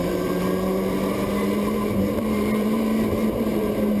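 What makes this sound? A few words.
car engine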